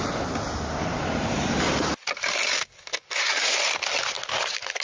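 Snow being scraped and shoved off a motorhome's roof, with irregular crunching, scraping strokes from about two seconds in. Before that, a steady rushing noise cuts off abruptly.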